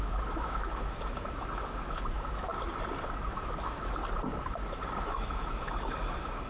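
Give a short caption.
Kayak paddle strokes through calm water: the blades dipping and pulling, with water dripping off them and many small, sharp splashes.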